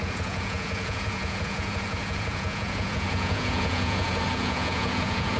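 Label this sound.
tractor engine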